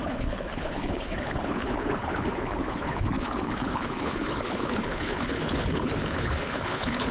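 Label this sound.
running water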